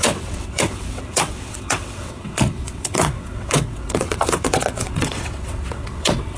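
Purple slime squeezed and pressed by hand, trapped air popping out in sharp clicks about every half second, with a run of softer crackles about halfway through.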